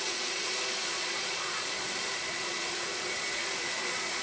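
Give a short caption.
Boeing 777-200 jet airliner on final approach.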